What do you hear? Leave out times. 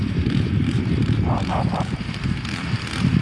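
Wind buffeting the microphone in an open field: an uneven, gusting low rumble with a fainter hiss above it.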